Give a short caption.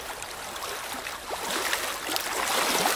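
Aquarium aeration.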